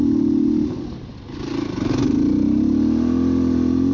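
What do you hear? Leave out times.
KTM dirt bike engine revving up and down as the bike is ridden over sand dunes.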